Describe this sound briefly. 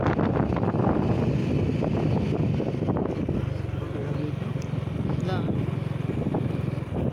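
Motorcycle engine running steadily while riding, mixed with wind rushing over the microphone.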